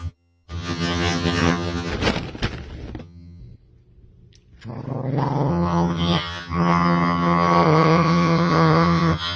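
Small dog growling with bared teeth. A low growl starts about halfway through and swells, about two seconds later, into a long loud held growl that wavers in pitch near the end. Before it, a couple of seconds of unclear noisy sound.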